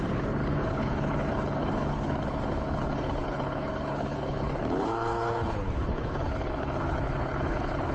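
Dirt bike engines running steadily, with one bike's engine revving up and dropping back down about five seconds in.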